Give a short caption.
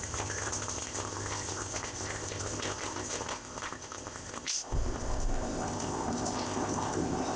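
Prawn curry gravy simmering and bubbling in a non-stick wok, a steady bubbling hiss.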